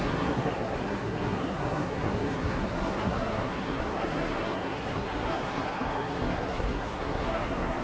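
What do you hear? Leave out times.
Loud, steady rush of whitewater pouring through a creek rapid.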